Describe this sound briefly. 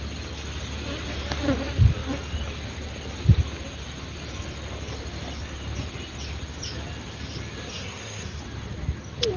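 Steady high-pitched chirring of insects, with a few soft knocks now and then.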